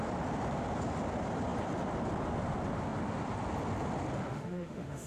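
Steady, dense road traffic noise that stops abruptly about four and a half seconds in, where the footage cuts.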